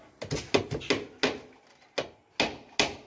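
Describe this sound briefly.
Hammer driving nails into plywood and timber stair shuttering.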